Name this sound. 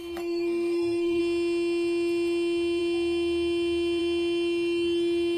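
car horn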